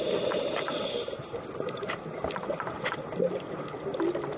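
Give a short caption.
Scuba diver breathing through a regulator, heard underwater.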